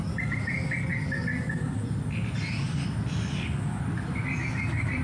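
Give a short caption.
Small birds chirping and trilling in short, quick phrases over a steady low outdoor background, with a faint steady high whine underneath.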